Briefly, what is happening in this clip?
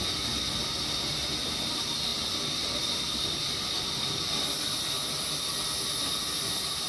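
Large sawmill band saw cutting through a crooked mahogany log: a steady high hiss with a constant thin whine over it.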